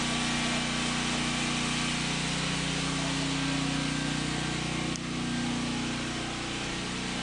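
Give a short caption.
Portable generator engine running with a steady drone.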